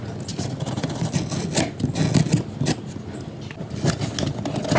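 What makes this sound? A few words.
cardboard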